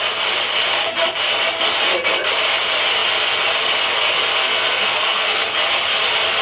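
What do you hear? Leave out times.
Steady static hiss, like an untuned radio, with a few faint clicks.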